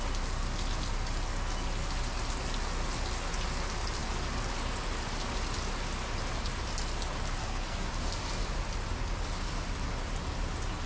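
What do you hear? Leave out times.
Steady heavy rain falling, with a low rumble of traffic underneath.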